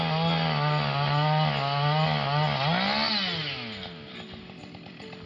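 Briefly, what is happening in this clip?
Two-stroke chainsaw held at high revs, its pitch wavering up and down.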